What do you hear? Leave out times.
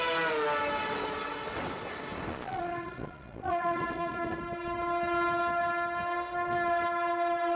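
Train horns from twin WDM 3D diesel locomotives blowing repeatedly: several multi-tone blasts.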